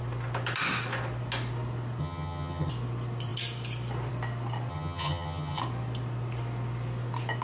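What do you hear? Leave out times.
Kitchen scissors snipping artichoke leaves and a knife cutting through the artichoke on a plastic cutting board: scattered sharp snips and cuts.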